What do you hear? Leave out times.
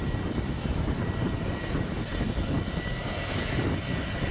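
Rolls-Royce Tay 611-8C turbofans of a Gulfstream G450 business jet running at low taxi thrust: a steady, loud jet rumble with a thin high whine over it.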